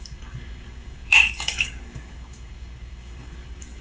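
A single sharp clink with a brief ring about a second in, followed by a few fainter clicks, over quiet kitchen room tone while marmalade is being dropped onto dough by hand.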